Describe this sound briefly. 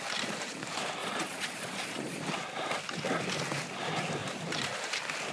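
Cross-country skate skis swishing and scraping over groomed snow.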